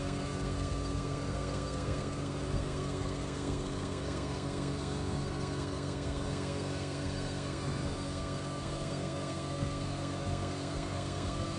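A motor running steadily: an even mechanical drone made of several steady tones, with no change in speed.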